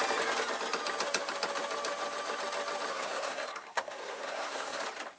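Electric domestic sewing machine running steadily, stitching a seam through thick fur fabric and its lining. A click sounds about four seconds in, after which the machine runs on a little more quietly and stops shortly before the end.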